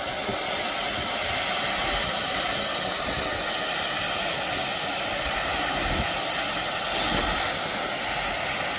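Steady rushing of water pouring over a grist mill's dam spillway into the creek below.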